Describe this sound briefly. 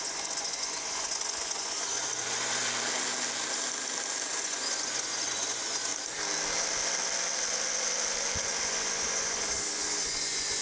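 Mini bench grinder running with a small buffing wheel while the brass top of a miner's lamp is held against it: a steady whir of motor and rubbing, the pitch wavering slightly as the part is pressed on.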